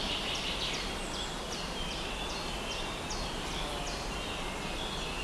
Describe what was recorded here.
Birds and wind in forestLom Uši Pro, MixPre II.